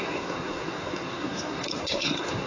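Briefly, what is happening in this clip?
Plastic parts of a small transforming toy car clicking and snapping as they are folded and turned by hand. The clicks come at irregular intervals, with low thuds of handling in between.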